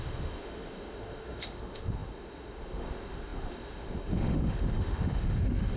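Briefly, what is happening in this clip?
Wind buffeting the microphone in uneven gusts, a low rumble that comes and goes, with a few sharp clicks in between.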